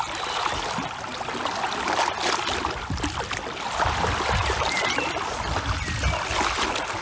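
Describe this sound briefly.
Canoe paddle strokes pulling through the water: steady splashing and gurgling as the blade dips and drips.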